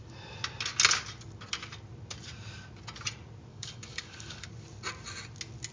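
Light clicks and clatters of small plastic model-kit parts and tools being handled on a metal tray, the loudest rattle about half a second in, over a low steady hum.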